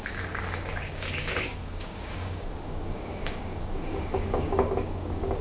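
Light clicks, taps and brief scraping from hand-tool work on wood, with one sharper click about halfway through and a faint steady low hum.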